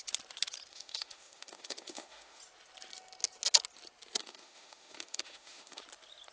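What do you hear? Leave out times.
Metal Thule van ladder being set up and adjusted against a van's back door: scattered sharp clicks and light metallic rattles, coming in a few clusters.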